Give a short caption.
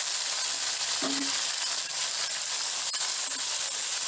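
Washed gongura (sorrel) leaves sizzling in hot oil in a steel kadai: a steady hiss as the wet leaves cook down.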